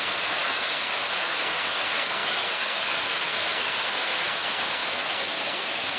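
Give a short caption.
Small waterfall pouring over a rock ledge into a pool: a steady rush of falling water.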